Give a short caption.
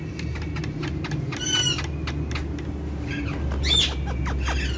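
Indian ringneck (rose-ringed) parakeets calling and chattering.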